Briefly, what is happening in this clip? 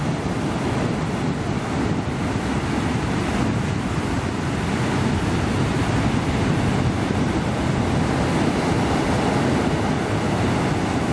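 Ocean surf breaking against a rocky shore: a continuous deep rumble and wash of waves that never lets up.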